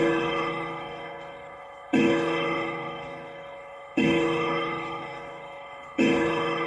Sound effects > Other mechanisms, engines, machines
CLOCKChim-Samsung Galaxy Smartphone, CU Grandfather Clock Chimes, Strikes 12 O' Clock Nicholas Judy TDC
A grandfather clock chiming and striking 12 o' clock.
12, chime, clock, grandfather, grandfather-clock, Phone-recording, strike, westminster